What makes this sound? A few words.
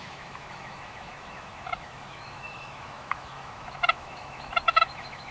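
turkey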